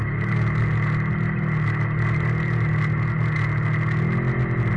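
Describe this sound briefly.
Engine of an off-road vehicle, heard on board while it drives a rough dirt trail.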